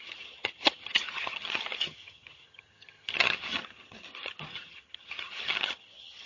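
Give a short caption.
Plastic blister packs and cardboard backing cards of carded Hot Wheels cars rustling, crinkling and clacking against each other as they are flipped through by hand, in irregular rustles and sharp clicks.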